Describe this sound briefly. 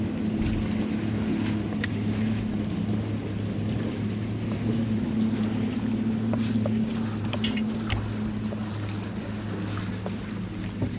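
Boat engine running steadily with a low hum, and a few light knocks.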